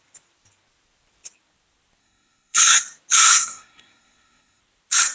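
Perfume spray bottle spritzed three times in short hisses, two close together about two and a half seconds in and one more near the end, with a few faint clicks before them.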